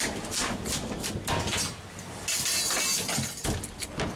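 Rapid clattering knocks and clinks of hard objects, with a short rush of hissing noise about two and a half seconds in.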